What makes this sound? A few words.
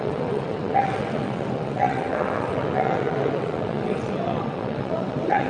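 dog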